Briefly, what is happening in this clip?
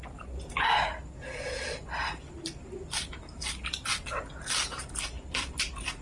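Close-miked mouth sounds of eating wheat dhido with fish head curry by hand.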